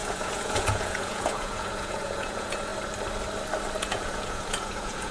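Onion-tomato masala bubbling in the pan on the heat, a steady simmer with scattered small pops and spits, over a low steady hum.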